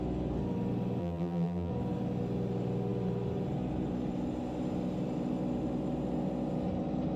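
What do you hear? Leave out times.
Mini excavator's diesel engine running steadily close under the operator's seat.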